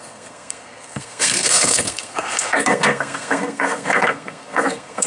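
Irregular metallic clinks and rattles, beginning about a second in, as a steel socket is fitted onto and worked on a mower blade's retaining nut.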